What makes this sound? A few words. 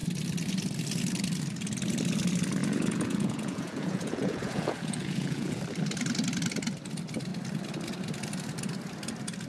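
motorcycle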